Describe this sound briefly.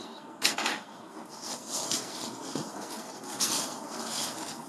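Old mosquito screen mesh, patched with sticky tape, being peeled off an aluminium screen frame and folded up by hand: irregular rustling and crinkling with several sharper bursts.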